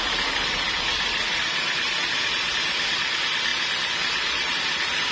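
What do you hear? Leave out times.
Homemade band sawmill running steadily, its blade sawing lengthwise through a large trembesi (rain tree) log, with a steady high whine over the machine noise.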